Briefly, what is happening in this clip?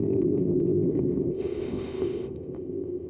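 Scuba diver breathing through a regulator underwater.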